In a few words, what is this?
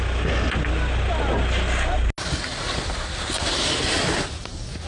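snow shovel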